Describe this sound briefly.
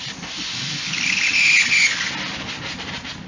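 Narrow-gauge steam locomotive releasing steam.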